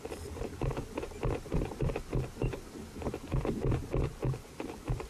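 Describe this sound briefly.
Water sloshing and knocking against a fishing kayak's hull.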